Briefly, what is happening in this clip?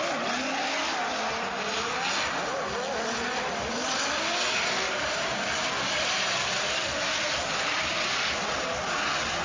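Two drift cars, a Nissan and a BMW, running in tandem: their engines rev up and down again and again at high rpm, with continuous tyre squeal and skidding.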